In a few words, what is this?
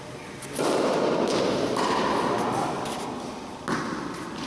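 tennis ball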